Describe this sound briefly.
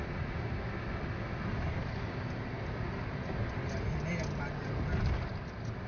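Car interior road noise while cruising on a motorway: a steady drone of engine and tyres with a low hum.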